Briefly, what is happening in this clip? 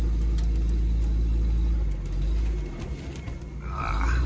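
1994 Geo Tracker's four-cylinder engine revving in four-wheel low as it tries to climb a steep, loose-rock ledge.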